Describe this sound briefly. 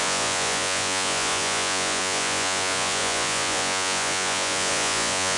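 Rocky mountain stream rushing white over boulders: a steady, loud rush of water.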